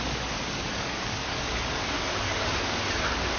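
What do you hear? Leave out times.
Water pouring down a sewer waterfall, a steady, even rushing that does not let up.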